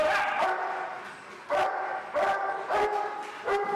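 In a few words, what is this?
dog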